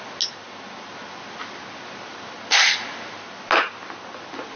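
Four sharp clicks and knocks of small plastic cosmetic cases being handled: a makeup compact closed and put away, and items knocking together in a makeup pouch. The loudest click comes a little past halfway.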